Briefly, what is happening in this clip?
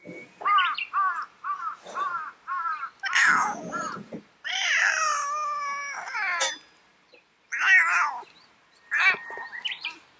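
Black-and-white cat vocalising.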